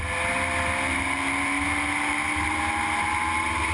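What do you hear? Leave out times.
Legend race car's Yamaha motorcycle engine heard from inside the car at racing speed.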